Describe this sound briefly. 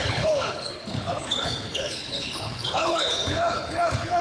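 Basketball bouncing on a hardwood gym court during play, amid overlapping shouts and chatter from players and spectators, echoing in a large hall.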